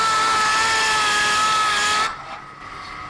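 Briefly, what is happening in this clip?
Dual-action (DA) sander whining steadily as it is worked lightly over the copper-plated brass of a radiator shell near a lead-filled repair.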